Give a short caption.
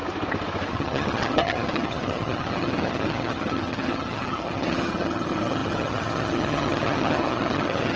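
Single-cylinder dual-sport motorcycle engine running steadily while riding a rough gravel trail.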